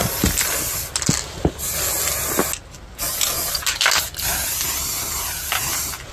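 Aerosol spray paint can hissing in short bursts, broken by a few abrupt gaps of silence.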